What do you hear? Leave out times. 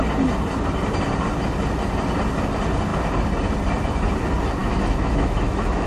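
42-ton model B42 steam crane's boiler exhaust rushing steadily up its stack as it is worked hard to throw flame and sparks, a continuous even rush with a low rumble underneath.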